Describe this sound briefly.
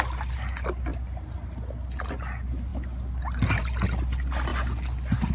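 Water splashing and sloshing in a plastic paddling pool as a boxer dog dips its muzzle and paws into it.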